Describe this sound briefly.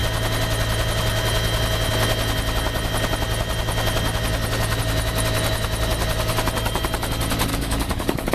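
Bell UH-1 'Huey' helicopter in flight, heard from inside its open-door cabin: steady rotor and turbine noise, a low drone under a high whine.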